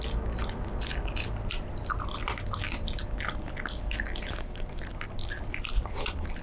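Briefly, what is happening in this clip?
Shiba Inu chewing dried chicken jerky slices close to the microphone: a dense, irregular run of crunches and clicks.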